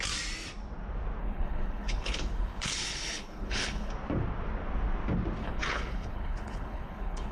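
Cordless drill spinning bolts out of a 62TE transmission's side pan in several short trigger bursts, the motor's pitch falling as it winds down after some of them, with small metallic clicks between.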